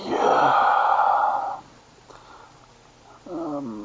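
A long breathy exhale, like a sigh, lasting about a second and a half. Near the end a short voiced sound follows.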